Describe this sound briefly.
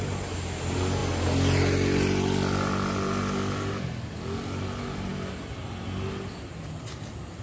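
A motorcycle passes close by on the street.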